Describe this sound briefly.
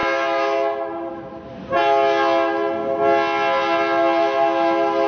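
Air horn of a GE C30-S7 MP diesel locomotive sounding a chord of several tones in a string of long blasts with short breaks: the warning for a road grade crossing.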